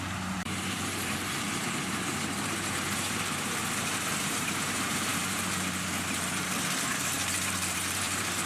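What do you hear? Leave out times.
Kubota rice combine harvester's diesel engine running steadily with a constant low hum while it cuts and threshes rice.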